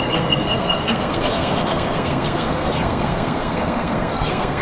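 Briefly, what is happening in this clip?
Songbirds chirping and trilling now and then over the steady rush of flowing river water.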